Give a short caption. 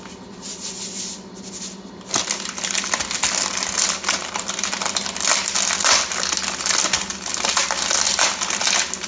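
Kitchen handling sounds: plastic packaging rustling and crinkling in two stretches.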